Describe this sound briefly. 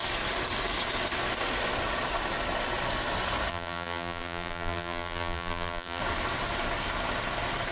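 Moong dal murukku dough deep-frying in hot oil in a kadai.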